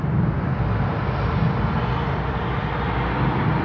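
Distant thunder rumbling steadily, a low continuous roll with a faint hiss over it.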